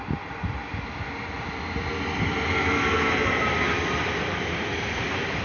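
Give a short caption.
HSL Stadler FLIRT (Sm5) electric commuter train approaching and running past, its wheels on the rails building to a steady rush with a faint electric whine that falls slightly in pitch.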